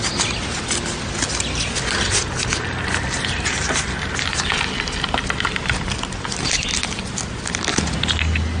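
Handling of a small geocache container close up: paper and a plastic baggie rustling, with scattered small clicks and ticks over a low rumble that grows louder near the end.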